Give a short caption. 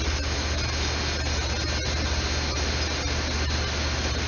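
Steam locomotive venting steam: a loud, steady hiss that holds unbroken throughout, over a constant low hum.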